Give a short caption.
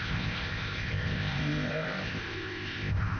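2004 Polaris RMK 800 snowmobile's two-stroke twin engine revving up and down under throttle as the sled ploughs through deep snow.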